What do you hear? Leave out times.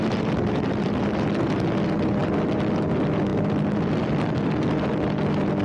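Snowmobile engine running at speed.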